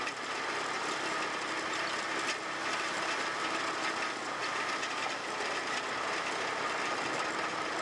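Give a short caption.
ATV engine and drivetrain running steadily while riding a rough trail, with a constant mechanical clatter and rattle, the engine note drifting a little up and down with the throttle.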